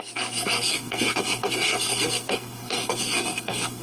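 Chalk writing on a blackboard: a run of quick scratching strokes for the first couple of seconds, then a few separate sharp taps of the chalk against the board.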